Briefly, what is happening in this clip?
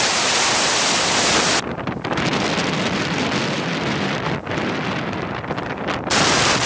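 Strong wind buffeting the microphone on a cruise boat, a steady rushing noise with no pauses.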